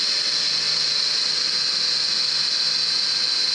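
Angle grinder cutting through steel chain: a loud, steady high-pitched whine over a rough grinding noise.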